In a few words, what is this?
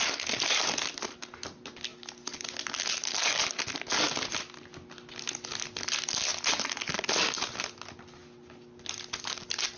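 foil wrapper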